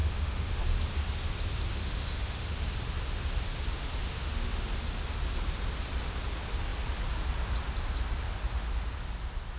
kinzweiler, kinzweiler burg, weg unter bäumen
nachmittags unter birken und weiden auf weg zur burg, leichte winde bewegen die umgebenden blätter, verkehr von der strasse im hintergrund
soundmap nrw: social ambiences, topographic field recordings